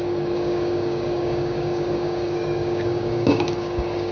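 A steady low hum with two held tones, and a single sharp click about three and a half seconds in.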